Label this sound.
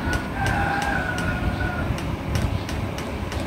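ticking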